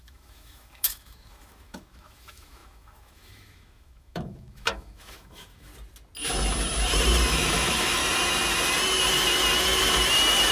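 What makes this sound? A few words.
cordless drill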